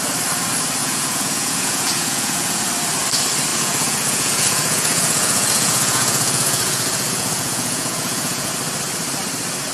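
Steady low hum of an engine running, under a constant outdoor hiss.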